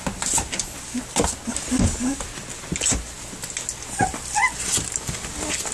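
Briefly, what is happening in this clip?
Three-week-old Standard Schnauzer puppies playing.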